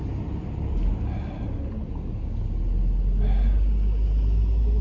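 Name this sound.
rumble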